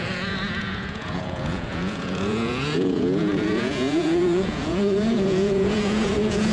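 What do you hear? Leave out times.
Small two-stroke minibike engine heard from on board, revving up and backing off again and again as it is ridden round a motocross track.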